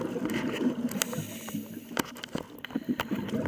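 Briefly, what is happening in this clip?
Scuba diver breathing through a regulator underwater.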